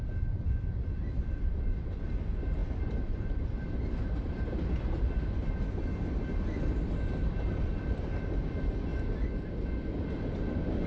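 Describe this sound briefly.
Freight train rolling past, a steady loud rumble with the clickety-clack of wheels over the rail joints and a thin high ringing tone held over it.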